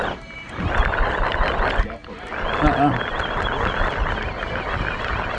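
Wind rushing over the microphone, dropping out briefly twice, with a short voice sound about two and a half seconds in.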